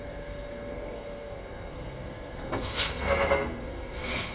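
Vertical machining centre's automatic tool change: a steady whine as the umbrella-type tool magazine indexes, then two loud bursts of air hiss, the first about three seconds in and lasting about a second, the second shorter near the end.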